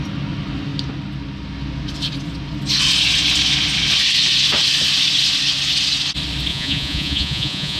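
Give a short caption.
A spoon clinking and scraping against a glass bowl as chunks of raw chicken are tossed with spices.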